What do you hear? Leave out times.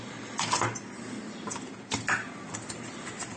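A handful of light clicks and knocks as a metal precision screwdriver handle with a flexible extension is handled over a plastic bit tray and set into its slot.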